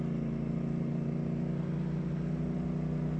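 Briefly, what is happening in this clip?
Polaris RZR side-by-side's engine running at a steady cruise under way.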